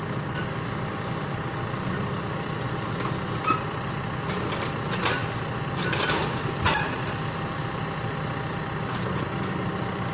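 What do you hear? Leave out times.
John Deere 6115M tractor's diesel engine running steadily while it powers a timber trailer's hydraulic crane.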